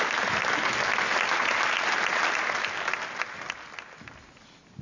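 Audience applauding, a dense patter of many claps that thins and dies away about four seconds in.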